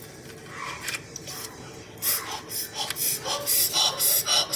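A boy huffing quick breaths in and out through an open mouth, trying to cool a mouthful of food that is too hot. The breathy puffs start about two seconds in and come several times a second.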